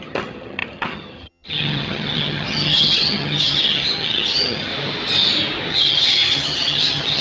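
A few footsteps on stairs, then after a sudden cut about one and a half seconds in, steady chirping and chattering of many caged small birds, budgerigars among them.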